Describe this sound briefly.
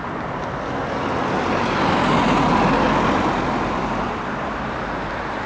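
Road traffic passing.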